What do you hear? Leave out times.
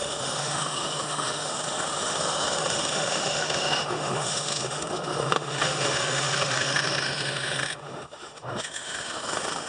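Scroll saw running steadily, its fine blade cutting fretwork through thin walnut, with a low motor hum under the scraping of the blade.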